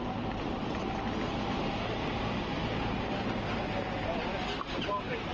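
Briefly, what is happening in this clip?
Patrol car driving slowly, its engine and road noise heard steadily from inside the cabin.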